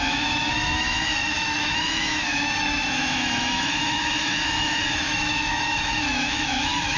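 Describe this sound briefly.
FPV quadcopter's motors and propellers whining steadily.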